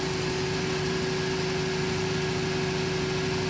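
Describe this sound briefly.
Cummins diesel engine of a 750 kVA generator set running at steady speed, a loud constant drone with a steady hum held over it.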